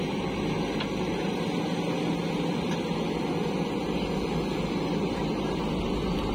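Diesel engines of a JCB 3DX backhoe loader and a farm tractor running steadily under work, with a single sharp knock about a second in.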